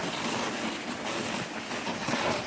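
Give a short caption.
Sled sliding fast over packed snow: a continuous scraping hiss from the runners, with many small knocks and rattles from bumps in the snow.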